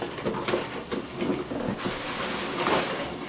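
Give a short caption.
A cardboard box being cut open with scissors and unpacked.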